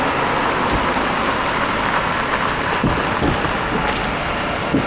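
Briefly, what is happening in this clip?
Power-operated fabric soft top of a Mercedes-Benz E-Class Cabriolet closing.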